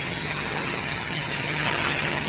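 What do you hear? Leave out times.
Steady rush of shallow seawater around a camera held just under the surface.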